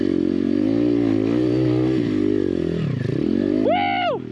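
Pit bike's 150cc single-cylinder four-stroke engine running on a trail climb, its pitch rising and falling with the throttle. It eases off about three seconds in, then makes a brief sharp rise and fall in pitch near the end.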